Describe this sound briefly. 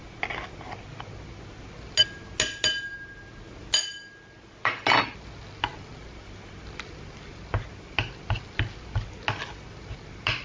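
Metal spoon stirring sour cream and ground mustard in a small ceramic bowl, tapping and scraping against the bowl in irregular clicks.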